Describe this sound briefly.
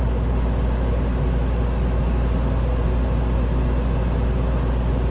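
Steady low hum with a faint hiss.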